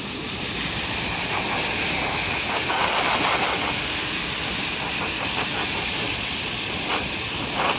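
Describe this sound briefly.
Garden hose spraying water onto the outdoor AC condenser coil fins from outside, a steady hiss of water spray with some splashing, rinsing coil cleaner and matted hair out of the fins.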